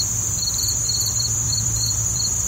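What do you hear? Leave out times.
Insects, crickets, calling steadily.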